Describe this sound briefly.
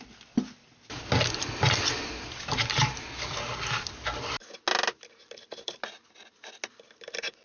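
Gloved hands working on a lawn tractor transaxle: a rag rubbing and wiping the greasy metal housing, with scattered clicks and knocks of the metal parts being handled.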